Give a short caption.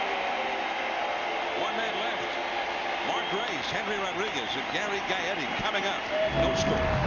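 Ballpark crowd murmur: a steady blend of many voices in the stands between pitches.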